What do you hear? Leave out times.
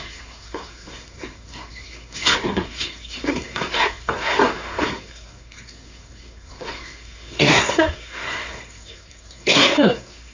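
Kitchen work sounds: scattered knocks and clatters of dishes and utensils with some splashing water.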